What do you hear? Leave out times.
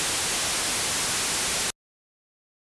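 Loud, steady static hiss fills the audio track in place of any court sound.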